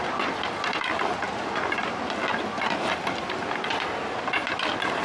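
Wooden sticks knocking and tapping irregularly on stone paving: many sharp clacks, with louder strikes about half a second in and near the end.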